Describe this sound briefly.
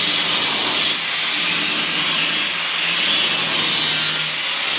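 Hand-held power grinder running continuously against steel, a steady high-pitched grinding noise.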